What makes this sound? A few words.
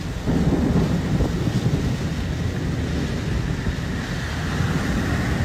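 storm wind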